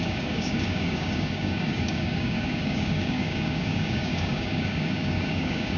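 Steady hum and rush of air inside a Boeing 737 cabin parked at the gate, with the air conditioning running. A few faint steady tones sit in the hum.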